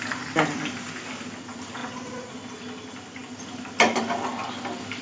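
Hot oil sizzling faintly in the pan after frying green chillies, with a knock of the slotted spoon about half a second in and a sharper knock about four seconds in.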